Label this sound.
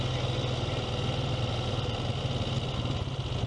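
ATV engine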